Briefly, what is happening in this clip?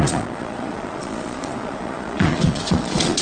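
Art materials being handled: irregular light clicks, taps and rustles as markers, pens and tape rolls are picked up, used and set down, over a faint steady hum.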